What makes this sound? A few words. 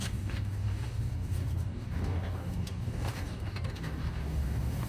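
engine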